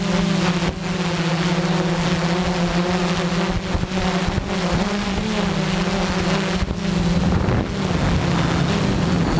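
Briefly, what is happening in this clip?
The six motors and propellers of a DJI F550 hexacopter droning steadily, heard from its onboard camera, with wind buffeting the microphone and a thin high whine above.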